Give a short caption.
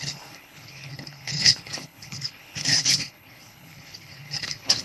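Rubbing and scraping, dotted with small clicks, as hands handle a small die-cast toy car, its cardboard box and its plastic wrapping.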